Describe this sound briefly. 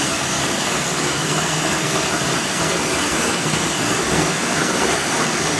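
RotoVac 360i rotary carpet-extraction tool running over carpet, its vacuum suction through the head and hose making a steady, even rushing noise.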